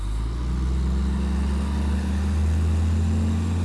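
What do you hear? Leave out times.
A 2000 NABI 40-SFW transit bus's Cummins M-11 diesel pulling hard, heard from inside the cabin, with a high whine rising as it gains speed.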